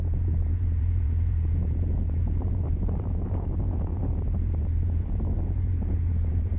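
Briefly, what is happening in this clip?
Canal boat's engine running with a steady low drone as the boat cruises, with wind buffeting the microphone.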